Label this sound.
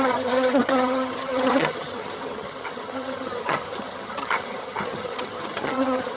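honey bees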